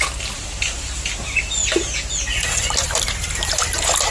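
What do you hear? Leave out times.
Birds chirping.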